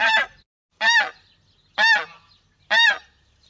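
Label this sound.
goose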